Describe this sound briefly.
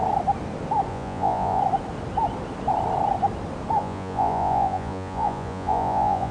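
A bird calling over and over in an even rhythm.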